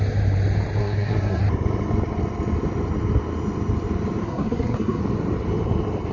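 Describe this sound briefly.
Scania 114L 380 dump truck's diesel engine running steadily with a low drone.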